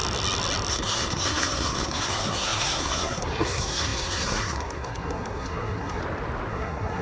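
Spinning reel being cranked against a hooked fish: a steady mechanical ratcheting whir of gears and clicks that eases off about four and a half seconds in, leaving only a few scattered ticks over low wind rumble.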